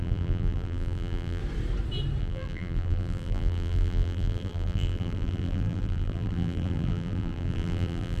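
Road traffic: a steady low rumble of cars passing along a city street. A few faint short high sounds occur about two seconds in.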